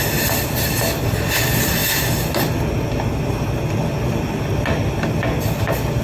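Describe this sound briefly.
Stainless steel pot of dye heating on a gas stove burner, ticking and clicking irregularly.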